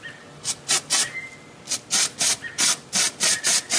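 Aerosol spray paint can sprayed in quick short puffs, about three hisses a second, with a couple of brief pauses in the first half.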